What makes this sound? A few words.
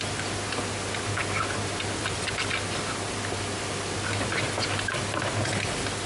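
toads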